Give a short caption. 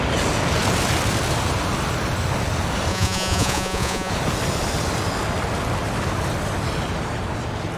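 Lava fountains of a fissure eruption giving off a steady deep rushing noise, heaviest in the low range, that slowly fades.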